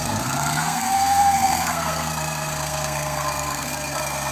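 Electric winch on the front bumper of an off-road 4x4 starting up and running under load, reeling in its cable: its motor hum rises quickly in pitch, then holds steady. A higher whine runs alongside and swells briefly about a second in.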